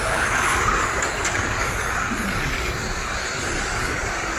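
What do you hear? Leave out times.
Electric 1/10-scale RC touring cars with 13.5-turn brushless motors racing, their motor whine and tyre hiss swelling and fading as they pass.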